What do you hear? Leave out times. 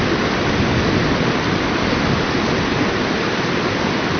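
Wind blowing across the microphone: a steady hiss with low rumbling gusts.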